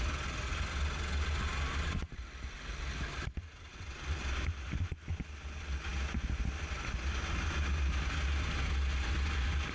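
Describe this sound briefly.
Go-kart engine running hard at racing speed, heard through an onboard camera with heavy wind rumble on the microphone. The sound dips briefly a few times.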